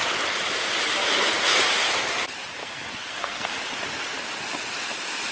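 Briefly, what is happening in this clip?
Small sea waves lapping and splashing against a concrete seawall, a steady wash of water.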